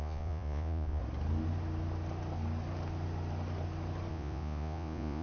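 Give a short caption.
Mercedes-Benz G-Class engine pulling hard on loose dirt.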